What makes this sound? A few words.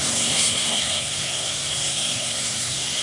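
shower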